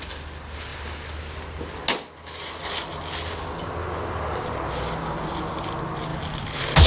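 Snow shovel scraping and knocking at icy snow on a trampoline mat, with a sharp knock about one and a half seconds in. A short, loud burst of noise comes near the end.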